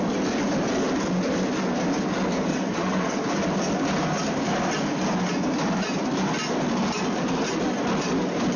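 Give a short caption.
Many large bells worn on the belts of Glöckler runners, clanging and jangling together in a loud, continuous din.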